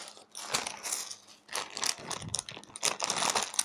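Plastic bag and a squishy toy's clear plastic wrapper crinkling and rustling as they are handled, in irregular bursts.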